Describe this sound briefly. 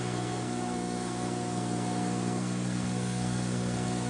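Ventrac 4500 compact tractor's engine running steadily as it pushes snow with its front leaf plow. A thin steady whine sits above the engine hum.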